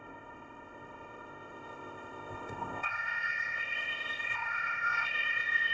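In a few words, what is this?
ambulance siren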